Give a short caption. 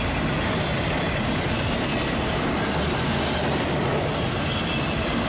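Freight train of autorack and intermodal cars rolling steadily past, a continuous rumble and clatter of wheels on rail.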